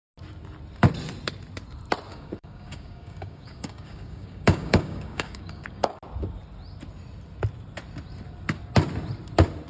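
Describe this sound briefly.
Sharp slaps of hands patting balls of maize-flour roti dough flat, coming at irregular intervals, a dozen or so in all, over a steady background hiss.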